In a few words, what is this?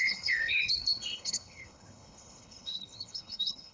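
birds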